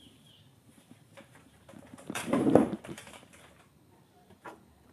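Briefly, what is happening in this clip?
Small clicks and knocks of handling.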